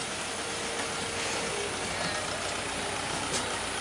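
Steady outdoor ambient noise, an even hiss, with a faint brief hum early on and a soft click near the end.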